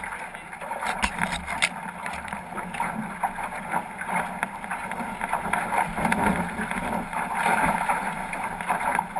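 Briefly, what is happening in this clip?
Water rushing and splashing along the hull of a 505 racing dinghy sailing fast through chop, heard from on board, with wind buffeting the microphone.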